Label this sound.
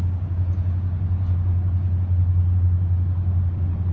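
freight train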